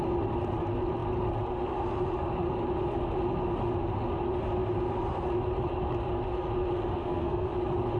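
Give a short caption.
Steady wind rush on a bicycle-mounted camera's microphone while riding a road bike at speed, with a low steady hum underneath.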